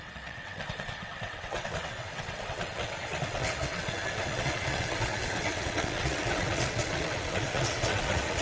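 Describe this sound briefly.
ER9T electric multiple unit passing by, its wheels clicking over rail joints.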